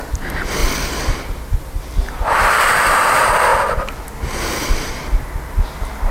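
A woman breathing with each rep of a power split-squat with knee drive. Two long, loud breaths come about four seconds apart, with fainter breaths between them.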